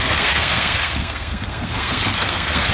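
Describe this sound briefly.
Wind buffeting the microphone over choppy water lapping and slapping against a small boat's hull, swelling and easing in uneven gusts.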